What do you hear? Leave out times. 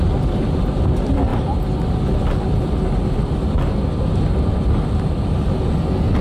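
Steady low rumble inside the cabin of an Airbus A320 rolling along the runway, engine and wheel noise blended into an even roar.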